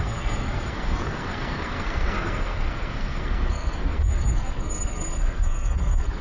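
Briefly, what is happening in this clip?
City street traffic heard while walking: motor vehicles passing over a steady low rumble.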